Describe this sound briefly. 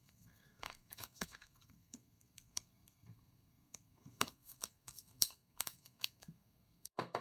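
A Pokémon card handled into a soft plastic penny sleeve and a rigid plastic top loader: light crinkling of the sleeve with scattered small clicks and taps.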